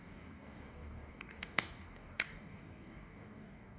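Whiteboard marker tapping and clicking against the board while writing: a few faint ticks, then two sharp clicks about half a second apart around the middle.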